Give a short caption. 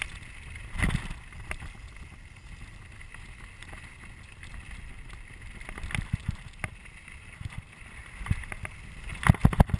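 Trek Remedy 8 full-suspension mountain bike riding fast downhill: tyres crunching on a gravel track, with wind on the microphone and the bike rattling.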